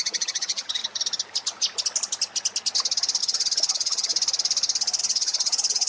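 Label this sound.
sparrow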